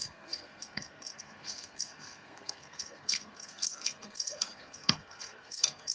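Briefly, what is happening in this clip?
Hands kneading steamed rice-flour dough on a steel plate.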